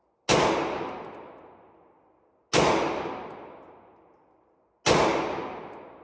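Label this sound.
pistol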